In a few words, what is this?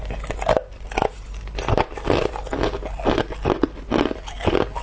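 ice chewing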